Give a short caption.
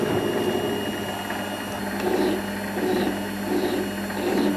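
Metal lathe running steadily with a small steel rod spinning in its chuck, a hand file scraping against the turning metal.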